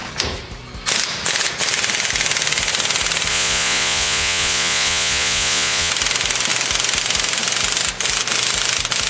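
Air impact wrench hammering rapidly as it drives a heavy-duty U-joint puller's forcing screw, pressing a seized bearing cup out of a truck driveshaft yoke. It starts about half a second in, runs steadily, and pauses briefly twice near the end.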